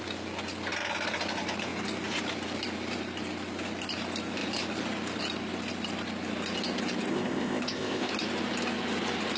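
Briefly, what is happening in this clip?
Squid-fishing boat's engines and jigging machinery running with a steady low drone.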